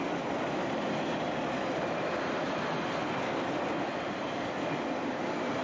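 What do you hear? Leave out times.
Freight train cars (covered hoppers, pallet-loaded flatcars, tank cars) rolling past close by, with the steady loud noise of steel wheels on the rails.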